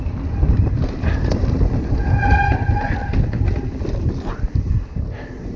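Wind buffeting the microphone over the rumble of mountain-bike tyres on a rocky dirt trail, with frequent rattles and knocks from the bike over rocks. A brief high squeal about two seconds in.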